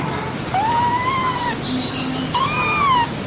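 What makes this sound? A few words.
kitten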